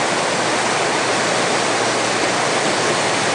Golden, South Tipperary, Co. Tipperary, Ireland - River Suir Movement at Golden
Sounding Lines is a visual art project by Claire Halpin and Maree Hensey which intends to encourage participants to navigate and encounter the River Suir in an innovative and unexpected way. Communities will experience a heightened awareness and reverence for the river as a unique historical, cultural and ecological natural resource. It is designed to take you places you might not otherwise go, to see familiar places in a new light and encourage a strong connectivity to the River Suir through sound and visuals.
This project was commissioned by South Tipperary County Council Arts Service and forms part of an INTERREG IVB programme entitled Green and Blue Futures. South Tipperary County Council is one of the partners of this European Partnership Project.
29 October 2013, 14:28